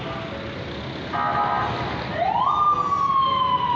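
A siren wails, rising quickly a little over halfway in and then falling slowly in one long sweep, over steady street noise. Just before it comes a short, steady horn-like tone.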